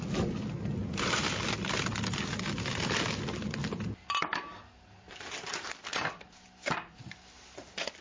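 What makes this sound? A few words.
kitchen sounds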